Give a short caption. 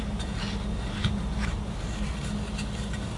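Metal icing spatula and cake scraper spreading and smoothing chocolate whipped cream on a cake, with soft scattered scrapes and light taps over a steady low hum.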